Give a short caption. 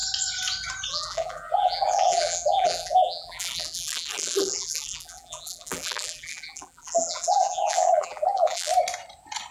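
Doves cooing in short, repeated phrases, with bumps and rustling from the dog-mounted camera as the dog moves.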